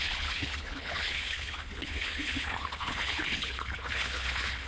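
Many fish splashing and thrashing at the surface of shallow, muddy pond water: a continuous patter of small splashes with an occasional sharper slap, one about two seconds in.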